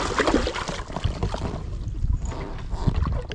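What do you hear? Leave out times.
Water splashing and sloshing as a trout is netted and thrashes in a rubber landing net at the surface. The splashes start suddenly and go on as a rapid, uneven series.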